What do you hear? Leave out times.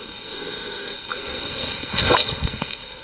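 A driver striking a golf ball off a tee.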